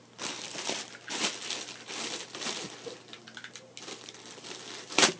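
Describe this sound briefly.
Clear plastic bag crinkling and rustling as it is handled and pulled apart.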